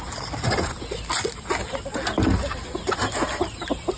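Backyard chickens clucking now and then, over soft footsteps through grass. One short cluck a little past halfway stands out as the loudest sound.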